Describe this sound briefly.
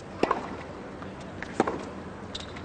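Tennis rally on a hard court.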